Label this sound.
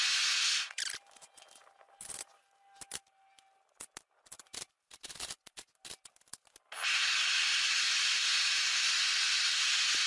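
gas furnace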